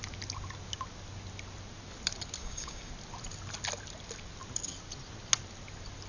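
Water gently lapping and sloshing around a person wading waist-deep, with a few short sharp clicks scattered through, the clearest about two and a half, four and five and a half seconds in.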